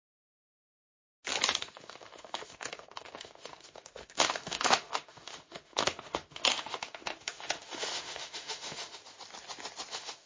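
Silence for about two seconds, then a kraft-paper pouch of seasoned laver flakes crinkling and rustling with many small ticks as it is handled and its flakes are tipped out over a bowl of rice.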